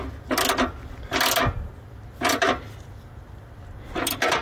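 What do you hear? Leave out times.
Hand socket ratchet turning a bolt on a bulldozer's steel access panel, its pawl clicking in five short bursts as the handle is swung back and forth.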